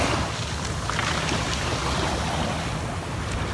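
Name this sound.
ocean waves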